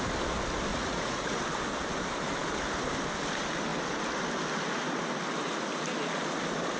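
River rapids rushing: a steady, even hiss of fast whitewater.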